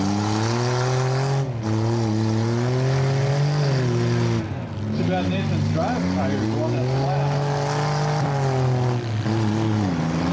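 Demolition derby compact cars' engines revving hard under load while pushing into each other, the pitch climbing and falling, with brief let-offs about two and five seconds in.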